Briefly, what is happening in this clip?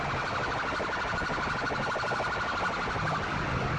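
Very loud sound blasting from stacked horn loudspeakers of a competition sound rig: a dense, unbroken wall of sound with a fast, even warbling flutter in the upper range and a steady low hum beneath, alarm- or siren-like in character.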